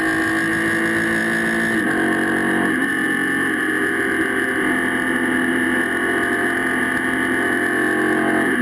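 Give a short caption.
Motorcycle engine heard from on board at road speed, its pitch rising and falling with throttle and gear changes, over steady wind rush.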